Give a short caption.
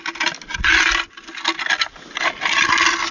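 Moose raking.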